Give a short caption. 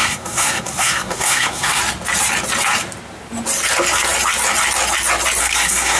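Metal spoon stirring thick puréed squash and butter in a stainless steel pot: a steady run of small scrapes and clicks against the pot.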